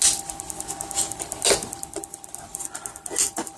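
Clicks and light knocks from the hard casing parts of a disassembled rugged power bank being handled and fitted together: three sharper clicks about a second and a half apart, with faint ticks between.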